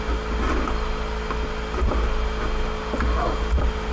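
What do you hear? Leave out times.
Low steady electrical hum with a few faint, scattered computer mouse clicks.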